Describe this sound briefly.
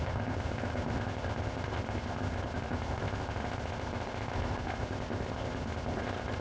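Steady rain ambience with a low hum underneath and scattered sharp crackling pops throughout.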